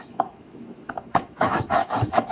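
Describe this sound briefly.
Kitchen knife slicing through a beetroot onto a cutting board.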